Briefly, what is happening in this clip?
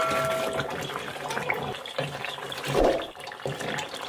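Wooden spoon stirring a thick chicken curry simmering in an aluminium pot, with a soft bubbling hiss.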